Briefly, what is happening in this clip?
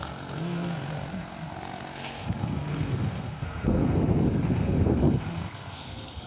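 Engine of a sugarcane crusher running steadily, its pitch wavering slowly up and down.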